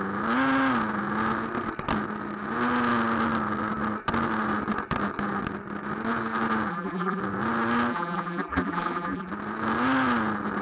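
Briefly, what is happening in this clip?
Traxxas Nitro Rustler's small two-stroke nitro engine running, heard from a camera mounted on the truck, with a steady note whose pitch rises briefly several times as the throttle is opened. Short clattering knocks from the chassis bouncing over the rough ground run through it.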